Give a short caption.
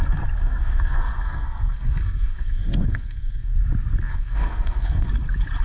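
Underwater sound picked up by an action camera during a freedive: a steady, muffled low rumble of water with scattered clicks and knocks.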